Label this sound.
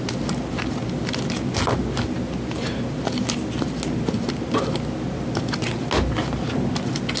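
trading cards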